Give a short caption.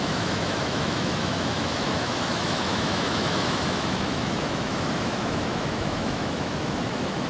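Ocean surf washing on the shore.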